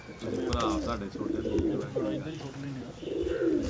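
Sialkoti domestic pigeons cooing in a loft, one call after another with several overlapping.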